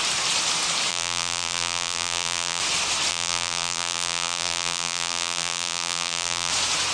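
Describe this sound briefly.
Steady rain: an even hiss with faint scattered drop ticks.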